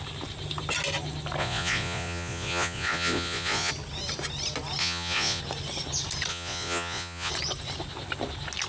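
Scattered sharp clicks of spoons against ceramic plates and bowls as people eat, with birds chirping in the background over a low steady hum.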